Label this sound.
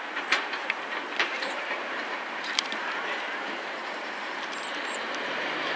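vehicle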